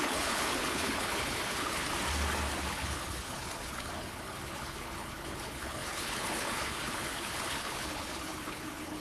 長潭里, Keelung City, Taiwan - the waves
Sound of the waves, On the coast
Zoom H2n MS+XY +Sptial Audio